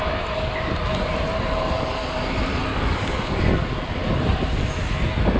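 Wind buffeting the microphone and the rolling rumble of a mountain bike ridden fast on pavement, heard from a camera mounted on the handlebars.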